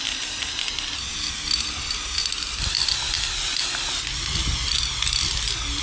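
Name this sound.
spray paint can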